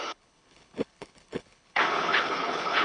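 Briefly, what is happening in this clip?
Steady cockpit noise of a Piper M600 turboprop in flight: a rushing hiss with a faint steady whine.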